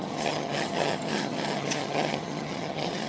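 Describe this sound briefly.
Bread knife sawing back and forth through the crisp crust of a sourdough loaf on a wooden cutting board, in a series of short crackling strokes.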